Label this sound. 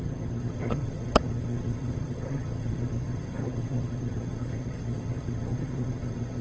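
hum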